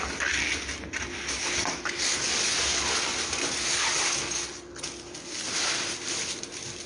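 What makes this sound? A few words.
kites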